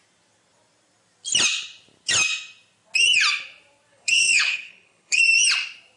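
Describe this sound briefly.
Alexandrine parakeet squawking.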